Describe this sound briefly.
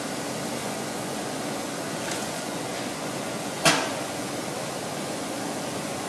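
Steady rushing noise of a glassblowing workshop's furnace burners.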